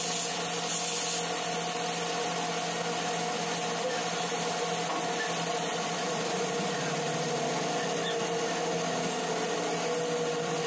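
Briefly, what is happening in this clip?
CNC lathe turning a metal cylinder: the spindle runs steadily while the insert tool cuts along the workpiece, a continuous machine hum with steady whining tones and a high hiss of cutting.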